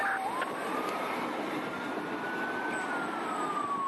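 Fire truck siren on a slow wail: the tone rises steadily for about three seconds, then slides back down, over the hiss of road traffic.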